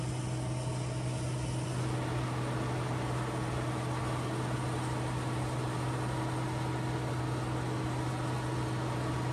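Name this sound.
combine engine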